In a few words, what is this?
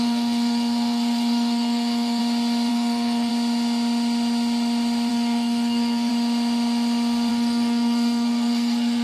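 heat gun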